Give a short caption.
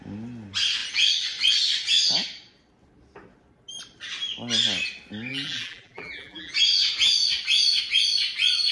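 White-bellied caique chick's begging calls during hand-feeding.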